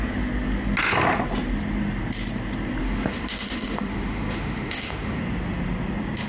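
Small plastic parts of an Epson DS-1630 scanner's ADF roller assembly clicking and clattering as the assembly is taken apart by hand, with a louder clatter about a second in followed by a few lighter scattered clicks.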